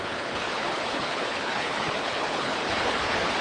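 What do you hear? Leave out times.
Oulanka River rapids rushing.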